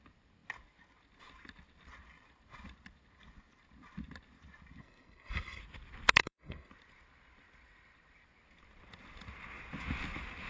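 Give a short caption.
Skis sliding and scraping over an artificial dry-slope surface, a hiss that swells and fades with the turns over a low rumble.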